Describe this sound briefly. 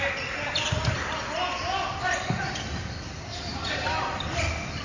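Basketball dribbled and bouncing on a hardwood court at intervals, with players' and spectators' voices and calls going on throughout, echoing in a large hall.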